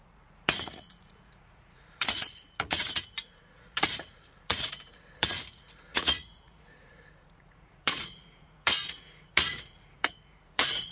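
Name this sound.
hammer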